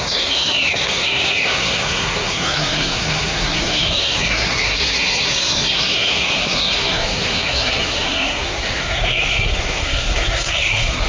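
Songbirds singing and calling from the surrounding woods: a quick run of falling notes at the start, then scattered chirps and trills. A low rumble comes in during the second half.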